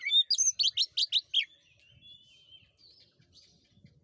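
Oriental magpie-robin singing: a fast run of loud, sharp, sweeping notes for the first second and a half or so, then softer, quieter warbling and thin whistles.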